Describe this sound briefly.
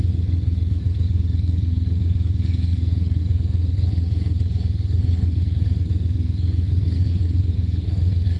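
Polaris RZR side-by-side's engine idling steadily with a low, even pulsing hum, the machine standing still.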